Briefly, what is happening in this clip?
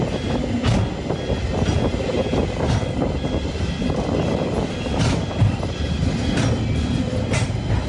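Container freight train wagons rolling past close by, a steady rumble with sharp clatters from the wheels over the rail joints.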